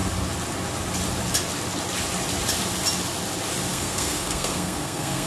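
Masala with ginger-garlic paste frying in oil in a steel wok: steady sizzling, with a few faint pops.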